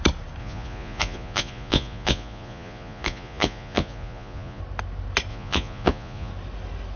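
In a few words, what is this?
hatchet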